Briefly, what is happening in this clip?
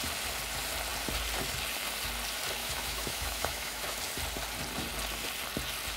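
Tofu, mushroom and onion filling sizzling faintly and steadily in a nonstick frying pan, with soft scrapes and ticks from a silicone spatula stirring it.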